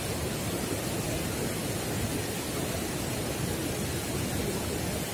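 Steady rush of river water pouring over a low weir and churning below it.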